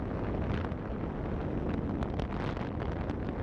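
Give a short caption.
Wind buffeting a camera microphone during a parachute descent under an open canopy.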